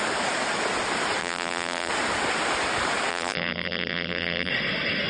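Steady rushing of muddy floodwater carrying debris. About three and a half seconds in, the sound abruptly turns duller.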